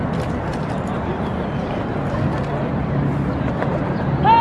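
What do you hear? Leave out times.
Armed drill team at work: sharp clacks and slaps of rifles being handled, with several held, high shouted calls, over a steady murmur of spectators and cadets.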